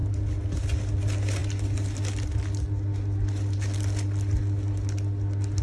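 Crinkling and rustling of the plastic and paper wrapping on a new handbag's handles and pouch as it is handled and pulled away, in many short irregular crackles over a steady low hum.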